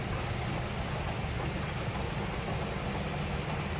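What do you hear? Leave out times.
A steady low mechanical hum, like an idling engine or running motor, even in level throughout.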